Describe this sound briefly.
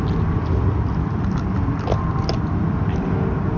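A raccoon chewing dry kibble close by, with many short, irregular crunches throughout, over a steady low rumble.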